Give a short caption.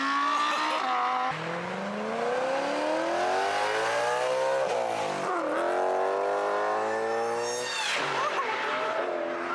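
Several performance cars accelerating hard past one after another, each engine revving up through the gears in rising sweeps.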